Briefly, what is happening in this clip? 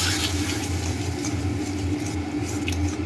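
Flat metal spatula stirring and scraping a thick mushroom masala in a kadai.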